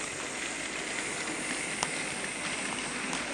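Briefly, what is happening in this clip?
Model railway 8F steam locomotive running along the track with its train of wagons: a steady whirr of motor and wheels that grows louder.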